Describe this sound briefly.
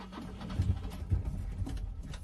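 Classic Volvo station wagon engine cranking and sputtering, trying to catch but not staying running.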